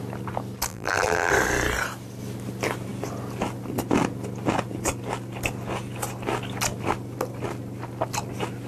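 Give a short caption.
Close-miked chewing of raw mullet sashimi and crisp water-kimchi.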